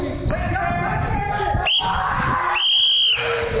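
Basketball being dribbled on a hardwood gym floor amid players' voices in a large, echoing hall, then a referee's whistle blown once, one sharp blast of about half a second near the end, calling a foul.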